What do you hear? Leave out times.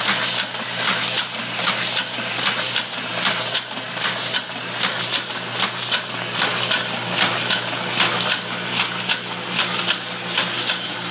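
MG transfer taping machine with its automatic sheet feeder running, applying two strips of tape to each sheet.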